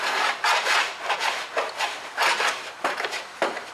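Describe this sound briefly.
Hand tool scraping across body filler (Bondo) on a car firewall, in rapid, uneven strokes.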